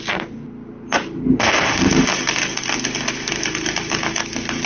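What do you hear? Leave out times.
Shielded metal arc (stick) welding arc burning on steel plate: a continuous dense crackle and spatter.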